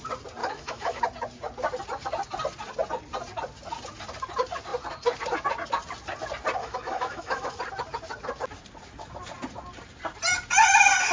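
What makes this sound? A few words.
rooster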